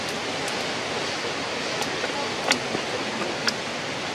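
Steady outdoor background hiss with a handful of brief, sharp clicks scattered through it.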